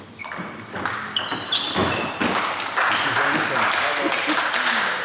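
Table tennis rally: a few sharp ball clicks and short squeaks of shoes on the hall floor. From about one and a half seconds in, spectators clap and call out loudly as the point ends.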